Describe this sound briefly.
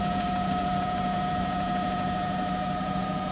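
Helicopter turbine engine running steadily: a constant high whine over a low drone.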